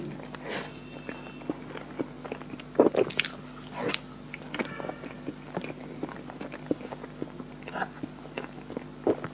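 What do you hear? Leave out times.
Close-up eating of chocolate ice cream cake: a spoon cutting and scraping through the cake, with chewing and wet mouth sounds and scattered short clicks and smacks. A steady low hum runs underneath.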